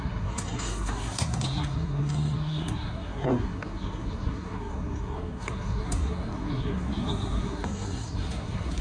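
Light clicks and taps of kitchen items being handled, with one dull thump about three seconds in and a brief low hum shortly before it. Faint bird chirping sits in the background.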